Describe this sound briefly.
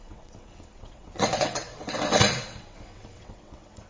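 Metal kitchen utensils and vessels clattering.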